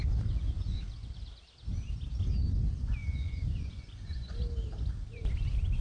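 Wild birds calling: many short chirps and a few longer whistled notes, over a low, uneven rumble that drops away briefly about one and a half seconds in.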